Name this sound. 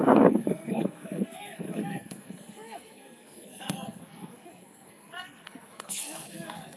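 shouting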